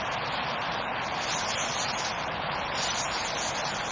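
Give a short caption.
Picanol OptiMax double flexible rapier loom running at weaving speed: a loud, steady, dense mechanical clatter that does not let up.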